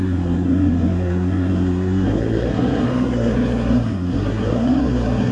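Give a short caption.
Off-road vehicle engine running close by at a steady low speed and revved up and back down several times in short blips, as in slow crawling through mud.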